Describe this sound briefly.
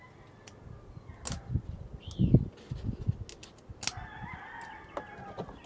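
Klein multi-bit screwdriver shafts, flip sockets and bits clicking and knocking as they are fitted back together by hand.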